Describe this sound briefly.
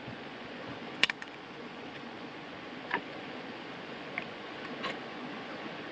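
Wooden baton striking the spine of a fixed-blade knife to split a pole.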